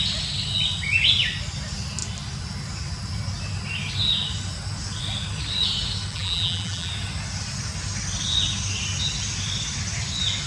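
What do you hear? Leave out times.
Many short, high bird chirps.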